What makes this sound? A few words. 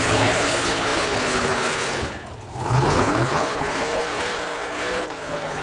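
drag racing car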